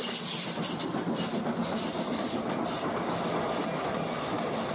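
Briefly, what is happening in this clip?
A GWR Hitachi Intercity Express Train passing at speed on the main line.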